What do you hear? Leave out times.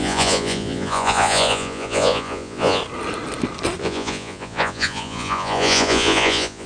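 Close-miked crunchy eating: a dense, irregular run of crisp bites and chewing.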